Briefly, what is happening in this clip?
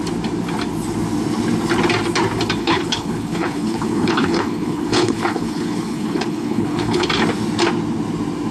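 JCB backhoe loader's diesel engine running steadily under load while the backhoe digs.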